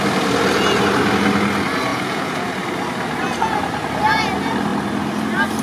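A steady, loud rumbling background noise, with a few short high-pitched voice sounds about halfway through and again near the end.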